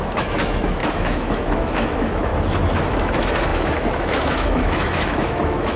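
Train running past, wheels clattering in irregular sharp clicks over a steady low rumble.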